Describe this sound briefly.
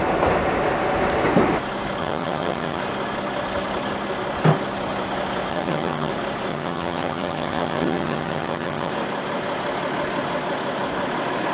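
Heavy recovery truck's engine idling steadily while its crane hoists a load.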